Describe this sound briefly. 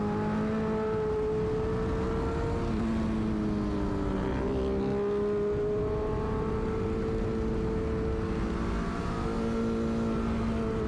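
A sport motorcycle's engine under way.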